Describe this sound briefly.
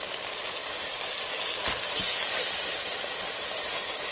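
Chicken pieces sautéing with garlic, onion and ginger in a stainless steel pot: a steady sizzle, with a few faint clicks.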